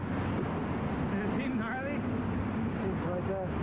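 Steady outdoor street noise, a low rumble with hiss, coming in abruptly at the start, with a few brief snatches of a man's voice about two and three and a half seconds in.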